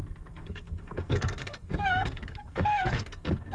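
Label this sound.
anchor chain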